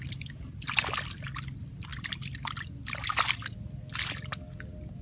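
A hand splashing and sloshing through shallow muddy water, in about four separate splashes.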